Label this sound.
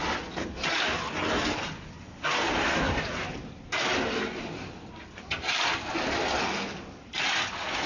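shovel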